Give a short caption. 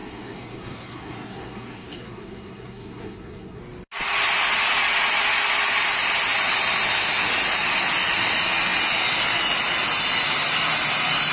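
A few sharp metal clinks and knocks of hand tools on a motorcycle exhaust being removed.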